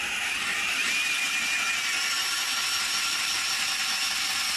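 Ryobi P251 brushless cordless drill turning a Mora hand-auger bit through a Kovac Ice Master adapter, drilling a hole in lake ice under load. It makes a steady motor whine over a rough cutting noise.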